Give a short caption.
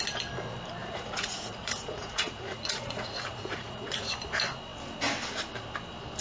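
Close-miked eating: irregular chewing and mouth sounds mixed with chopsticks clicking against a bowl, many short clicks at uneven intervals.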